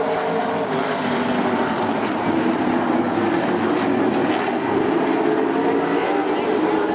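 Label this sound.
race cars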